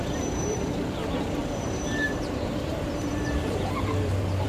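Busy street ambience: traffic running with pedestrians chattering in a walking crowd. A low, steady engine hum comes in about three and a half seconds in.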